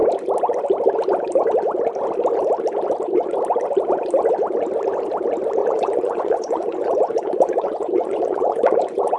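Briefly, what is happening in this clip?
Aquarium water bubbling steadily, a dense stream of small irregular pops and gurgles.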